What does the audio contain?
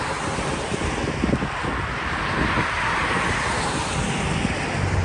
Sound effects > Vehicles
Car passing by in highway
car, highway